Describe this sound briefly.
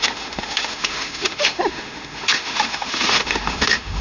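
Metal shovel blade chopping and scraping into crusty, icy snow: a string of sharp, crunching strikes at uneven intervals.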